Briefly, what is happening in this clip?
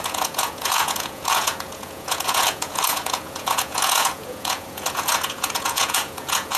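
A plastic 3x3 Rubik's cube being turned fast in the hands: rapid clacking of the layers in quick flurries with short pauses.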